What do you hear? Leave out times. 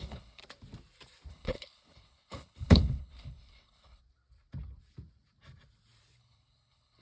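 A series of irregular knocks and thumps.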